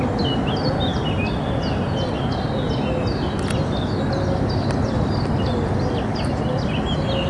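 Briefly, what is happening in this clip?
A dense chorus of short, high bird chirps and twitters over a steady outdoor background hum.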